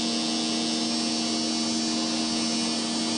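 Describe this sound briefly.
Vacuum cleaner motor running steadily with a high whine, its suction driving a Flowbee vacuum haircutting attachment.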